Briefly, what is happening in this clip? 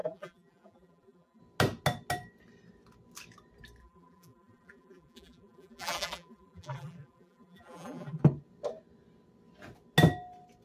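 Eggs cracked one at a time on the rim of a glass mixing bowl.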